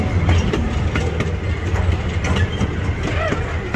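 Miniature ride-on train running along its track: a steady low rumble with many irregular clicks and rattles from the wheels and cars.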